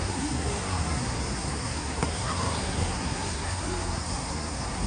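Steady, low rumble of an aircraft passing high overhead.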